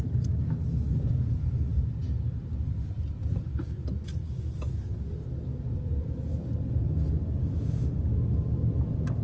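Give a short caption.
Steady low rumble of a car driving on the road, heard from inside the cabin, with a few sharp clicks and a brief hiss late on.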